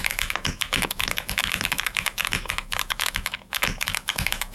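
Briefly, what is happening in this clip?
Typing sound test on a QK65v2 Classic 65% mechanical keyboard: gasket-mounted PCB, lubed Gateron G Pro Yellow linear switches, Shenpo PBT Cherry-profile keycaps. A few scattered keystrokes.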